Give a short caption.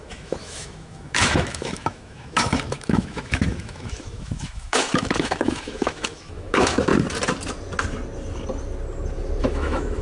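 Axe splitting firewood on a wooden chopping block: repeated sharp, irregular chops, some in quick pairs, with the crack of the logs splitting apart.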